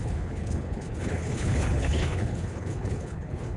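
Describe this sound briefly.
Alexander Dennis Enviro400 MMC double-decker bus heard from the lower deck while driving: a steady low engine and road rumble. A few short, louder knocks and rattles come from the body and fittings.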